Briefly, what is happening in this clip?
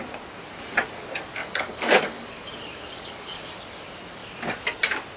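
Black bear's claws and paws knocking and scraping against the rear of a pickup truck and its canopy. The clicks and knocks are scattered.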